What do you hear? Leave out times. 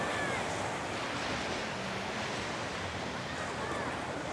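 Small surf waves washing up on a sandy beach in a steady rush, with wind on the microphone.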